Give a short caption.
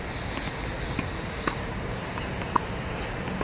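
Tennis balls struck by rackets and bouncing on a hard court: about five scattered sharp pops.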